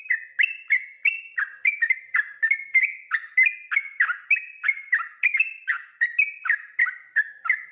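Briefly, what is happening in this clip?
Yellow-vented bulbul (trucuk) singing in 'ropelan' style.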